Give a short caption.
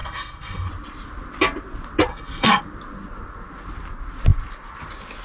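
Scattered clinks and knocks of a serving spoon against a pot and dishes as food is dished out.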